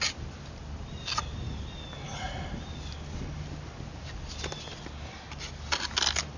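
Steel brick trowel scraping and tapping against fresh mortar and brick while a course of brick is laid: a few short, sharp scrapes spread out, with a quick cluster of them near the end.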